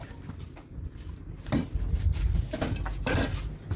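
Plastering tool knocking and scraping on a freshly cemented wall: a few short strokes, the loudest a little after three seconds in.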